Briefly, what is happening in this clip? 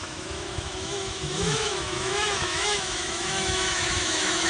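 250-size FPV racing quadcopter's motors and propellers whining, the pitch wavering up and down with the throttle as it is brought down to land.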